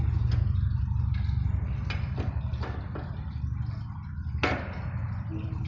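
Scattered light metallic clicks and taps from the hook rods and fittings of a chain link fence weaving machine being adjusted by hand, one sharper click about four and a half seconds in, over a steady low hum.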